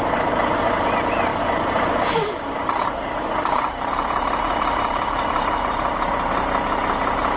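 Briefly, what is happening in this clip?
Big-rig truck's diesel engine running steadily at low speed, heard up close from the front bumper.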